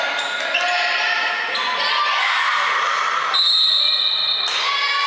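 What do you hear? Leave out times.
Gym noise during a volleyball match: many voices in the crowd, sneaker squeaks and ball impacts on the court.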